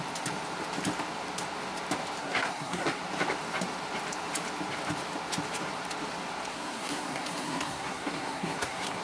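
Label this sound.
puppy paws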